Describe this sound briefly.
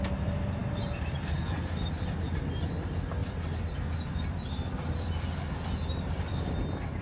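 Large mining haul truck driving past close by: a loud, deep engine rumble with thin squealing tones that waver and slide in pitch over it.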